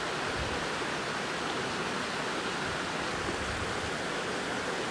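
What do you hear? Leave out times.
Steady rush of water falling into a limestone pothole shaft.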